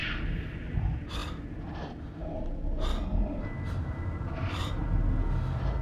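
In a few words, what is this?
breathing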